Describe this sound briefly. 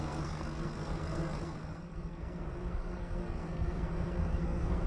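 Lyric Graffiti electric bike underway: a heavy rumble of wind and tyre noise with the electric motor's steady whine, which drifts slowly up and down in pitch with speed.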